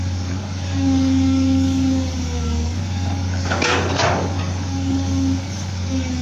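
Excavator's diesel engine running under hydraulic load, its tone shifting up and down as the arm and bucket are worked, with the rear of the machine sinking in swamp mud. A brief rushing burst about three and a half seconds in.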